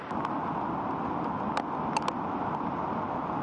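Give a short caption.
Rain-swollen Horsepasture River in flood, its fast current rushing over rapids.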